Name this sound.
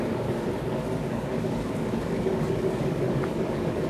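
diesel locomotive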